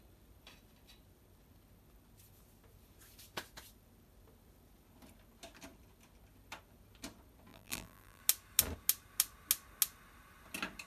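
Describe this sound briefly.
Scattered light taps and clicks as shiitake caps are set down on a metal wire-mesh grill tray.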